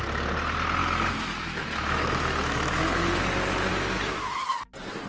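Tractor engine sound running with a steady low rumble, cutting off abruptly about four and a half seconds in.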